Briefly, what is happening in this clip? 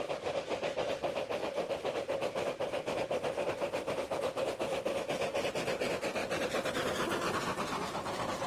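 Miniature park-railway steam train running, with fast, even clickety-clack from its wheels and a steady tone underneath.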